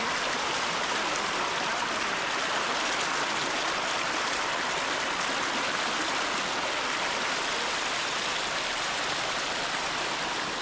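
Rocky stream flowing fast: a steady, even rush of water over rocks.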